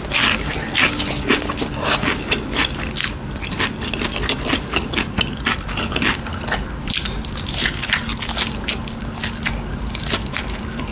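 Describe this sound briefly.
Close-up eating sounds of a KFC Cheezilla Double Down: the breaded Zinger fried chicken fillets crunch sharply at each bite, with chewing in between.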